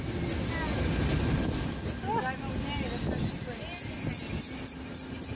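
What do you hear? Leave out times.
Loud wind rush and buffeting on the microphone from riding in an open-topped ride vehicle at high speed on a banked track, with the vehicle's running noise underneath.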